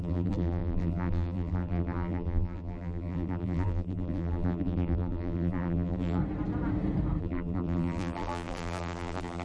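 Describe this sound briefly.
Boeing 747 cabin noise as the plane rolls along the ground after landing.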